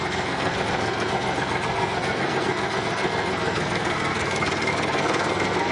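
Small DC motor of a homemade toy tractor running steadily: a continuous whir with a fine rapid rattle as it drives the tractor along.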